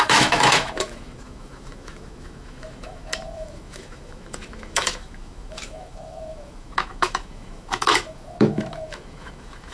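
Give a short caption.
Plastic parts of a robotic vacuum cleaner being pried and pulled apart with a screwdriver.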